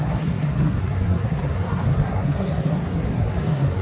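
Steady low rumble inside a DART light-rail car running along the line, with a few brief, faint voices of other passengers.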